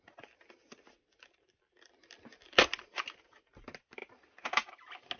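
Plastic clamshell VHS case being handled and opened: scattered plastic clicks, creaks and rustling, with two louder sharp clicks, one about halfway through and one near the end.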